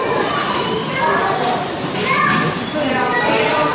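Several children's voices overlapping as they play, indistinct chatter and calls with no clear words.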